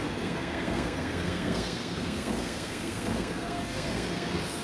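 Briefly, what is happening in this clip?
LVD Shape Delta CNC punch press running a program: a continuous, dense rattle of rapid repeated punch strokes as the sheet is moved under the punch head.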